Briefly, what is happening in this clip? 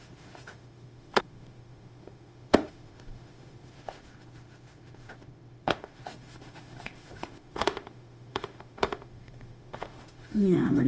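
Scattered sharp taps and knocks from a plastic dough scraper cutting bread dough against a bamboo cutting board, and from dough pieces being handled and set down. The taps come irregularly, a dozen or so loud ones.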